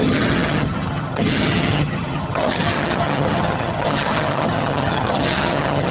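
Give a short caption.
Absolute Fireworks Blue Paradise firework cake firing.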